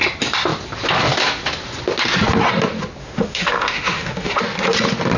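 Irregular clicks and knocks of hands handling a plastic sand drawing machine and plugging in its AC power adapter. The machine is switched off, so no motor runs.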